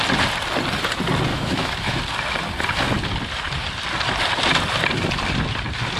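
Steady rumbling, scraping noise of a vehicle dragging a chain-link fence across dry pasture ground, with wind buffeting the microphone.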